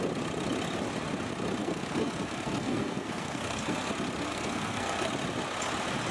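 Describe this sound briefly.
Old farm tractor engine running slowly as the tractor inches along a tipping balance-beam platform, mixed with crowd voices.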